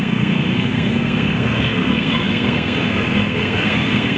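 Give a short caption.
Many motorcycle and scooter engines running together in slow convoy traffic, a steady engine hum close by over the road noise.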